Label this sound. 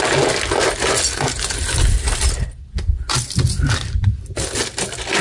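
jewelry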